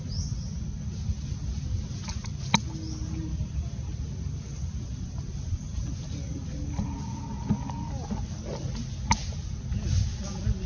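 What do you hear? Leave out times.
Steady high-pitched insect drone over a low rumble, broken by a few sharp clicks.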